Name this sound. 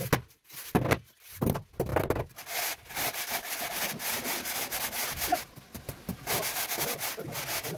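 screed bar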